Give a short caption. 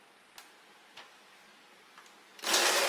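SMEG EGF03 espresso machine's built-in grinder grinding a dose of about 18 g of coffee beans into the portafilter.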